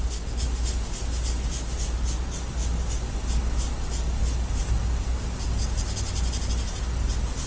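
Paintbrush stroking and dabbing thick watercolour paint onto paper: a run of faint, short, scratchy strokes over a low steady hum.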